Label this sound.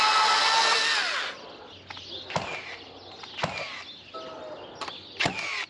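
power tool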